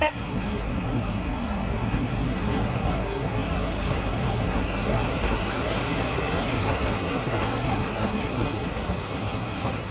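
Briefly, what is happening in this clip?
HST (Class 43 power car) diesel engine running steadily as the train passes at speed, with the clatter of its wheels on the rails.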